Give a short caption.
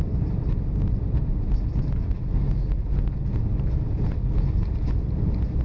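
Cabin noise inside an Airbus A319 rolling out along the runway after landing: a steady low rumble of the jet engines and wheels on the tarmac.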